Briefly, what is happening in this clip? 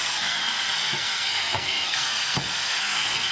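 Cordless drill running almost without a break as it drives self-tapping screws through carpeted door panels into a truck door, its motor whine wavering a little.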